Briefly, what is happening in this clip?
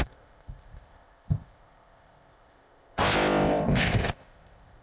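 Pool balls close to the microphone.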